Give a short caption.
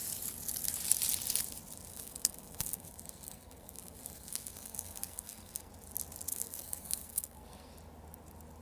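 Rustling and crackling of dry pine needles.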